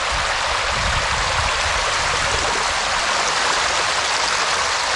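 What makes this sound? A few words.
running water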